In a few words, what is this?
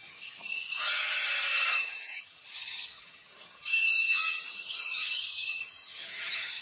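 cockatoo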